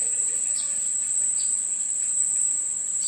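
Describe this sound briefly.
Steady high-pitched drone of insects.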